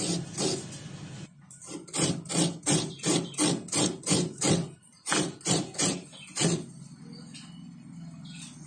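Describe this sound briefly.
Fresh coconut being scraped against a serrated metal grater.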